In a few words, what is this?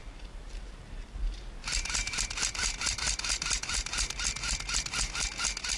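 airsoft gun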